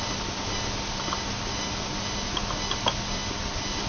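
Steady background hiss and low hum on the recording microphone, with a few faint computer-mouse clicks.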